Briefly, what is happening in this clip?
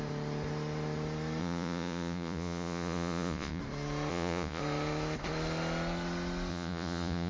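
Yamaha R1 inline-four engine through a Shark aftermarket exhaust, heard from the rider's seat while under way at moderate revs, with wind rush underneath. The pitch sags and rises with the throttle.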